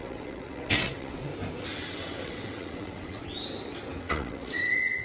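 Steady background hum of a train standing at a station platform. Two sharp knocks come about a second in and again a little past four seconds. Two short high tones sound midway: the first rises and holds, and the second is lower and steady.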